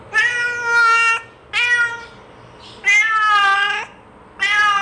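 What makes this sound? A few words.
cat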